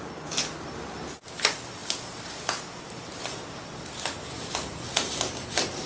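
Blue painter's tape being peeled slowly off a painted wall, giving short, irregular crackles that come closer together near the end.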